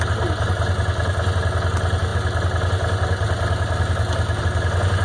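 ATV engine idling steadily, an even low hum with a fast regular pulse.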